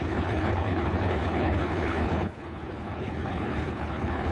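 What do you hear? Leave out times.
Alsthom diesel-electric locomotive standing with its diesel engine idling, a steady, loud, low-pitched running sound.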